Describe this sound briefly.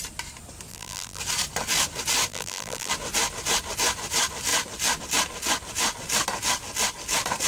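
Peeled onion being grated on a handheld flat stainless-steel grater pressed against a steel plate.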